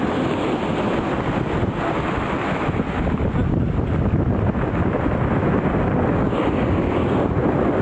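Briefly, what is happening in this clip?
Heavy hurricane-driven surf breaking and washing up over a cobble beach, a loud, steady roar of water, with wind buffeting the microphone.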